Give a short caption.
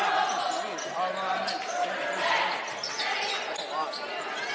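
A basketball bouncing on a hardwood gym floor during play, under continuous crowd chatter, all echoing in a large gymnasium.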